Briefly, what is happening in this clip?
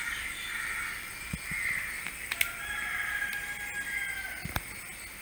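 Birds calling in the background, with a few light knocks.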